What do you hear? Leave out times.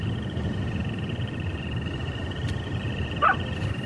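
Wild animal chorus.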